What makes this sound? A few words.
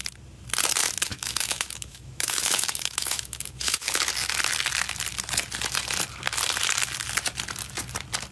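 slime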